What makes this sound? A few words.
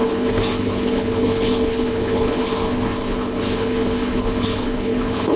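record player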